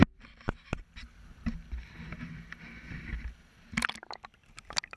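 River water sloshing and splashing around hands and a landing net as a brown trout is lowered into the current for release, with a sharp splash at the start. From about three and a half seconds in, dense crackling and gurgling as the camera goes under the surface.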